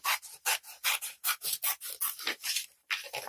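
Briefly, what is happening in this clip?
Scissors snipping through paper around the edge of a cut-out circle: a quick run of short cuts with brief pauses, mixed with paper rustling as the sheet is turned.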